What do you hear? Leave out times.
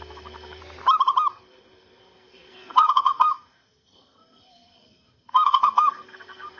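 Zebra dove (perkutut) cooing.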